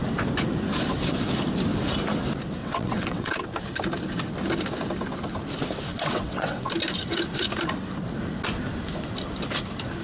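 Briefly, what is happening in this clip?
Small metal clicks and taps of hands working brass pipe unions, nuts and fittings on a miniature live-steam locomotive's injector pipework, irregular throughout.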